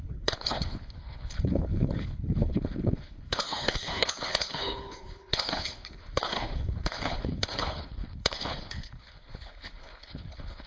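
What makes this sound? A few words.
pistol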